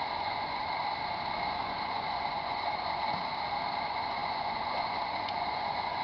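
Steady hiss with a few faint fixed tones, the self-noise of a Nikon D5000 camera's built-in microphone; no sound from the bird feeding comes through.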